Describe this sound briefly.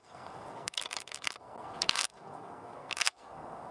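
Semi-automatic pistol being fired and worked.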